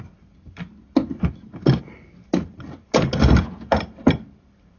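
An old hand-cranked breast drill being handled and turned over on a wooden workbench: a series of irregular knocks of metal on wood with some rattling of its loose parts, loudest about three seconds in.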